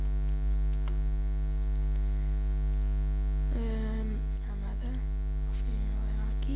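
Loud steady mains hum, a low electrical buzz with many evenly spaced overtones, picked up through the recording microphone. A few faint clicks, likely keyboard and mouse, come early on, and a short murmur of voice comes about three and a half seconds in and again near the end.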